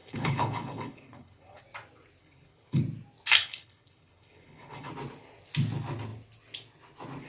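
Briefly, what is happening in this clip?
A hand-held roller pushed and dragged over a flat silauto grinding stone, crushing tomatoes and spices into a paste: gritty scraping strokes at uneven intervals, about eight of them.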